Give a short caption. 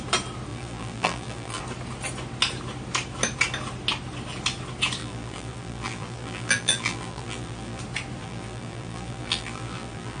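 Chopsticks and spoons clicking against bowls and dishes while eating: scattered light clicks, irregularly spaced, over a steady low hum.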